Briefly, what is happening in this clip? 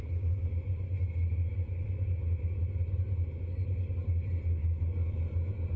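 A sportfishing boat's engines running steadily, a deep, even drone.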